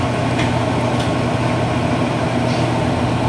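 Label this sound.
plastic packet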